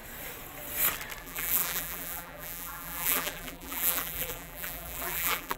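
Foam-padded leg and thigh exerciser being worked in quick repetitions, giving a series of short rubbing, scraping sounds, roughly one every second.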